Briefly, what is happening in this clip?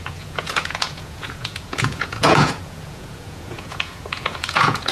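Clear plastic bag around a solid-state drive crinkling as it is handled and cut open with scissors, in several short bursts of crackling.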